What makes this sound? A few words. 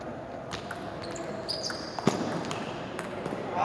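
table tennis ball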